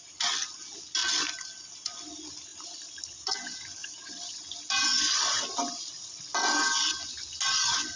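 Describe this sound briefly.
Peeled peanuts deep-frying in hot oil in a wok, sizzling and bubbling steadily, a sign they still hold moisture and are not yet crisp.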